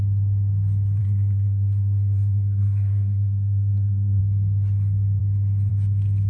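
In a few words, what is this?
hum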